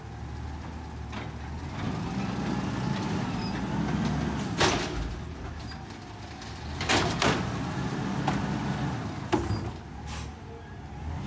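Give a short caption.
Garbage truck's engine running and revving in surges while the hydraulic lift whines up and down, with about eight sharp bangs of trash bins being slammed and knocked against the truck during the collection cycles.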